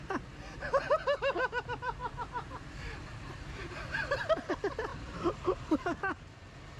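Laughter in quick, bouncing bursts, twice, over the low steady running of a Dodge Ram 1500 pickup's engine as the truck is driven.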